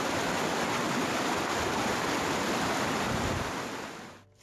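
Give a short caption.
Fast mountain stream rushing over rocks.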